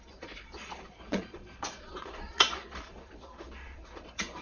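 Close-up eating sounds: chewing and wet lip smacks, heard as scattered short clicks, the loudest about two and a half seconds in, with soft handling of rice and food on plates.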